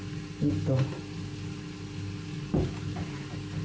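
Sliced vegetables sizzling steadily in a frying pan on the stove, with one sharp knock, like a utensil striking the pan, a little under three seconds in.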